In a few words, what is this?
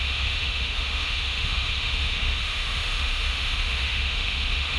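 motorcycle engine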